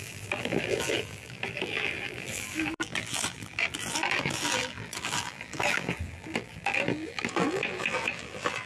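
Scattered clinks and knocks of metal, wood and embers against a black metal pot as the wood fire beneath it is tended. Near the end comes a quick run of sharp clinks as hot coals are piled onto the pot's metal lid.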